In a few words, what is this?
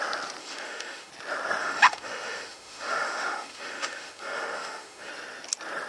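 breathing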